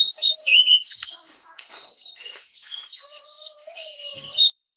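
Jongkangan songbird singing: a fast run of high chirps and trills for about the first second, then quieter varied notes and a lower whistle. It cuts off suddenly near the end. This is a lure recording meant to set caged jongkangan singing.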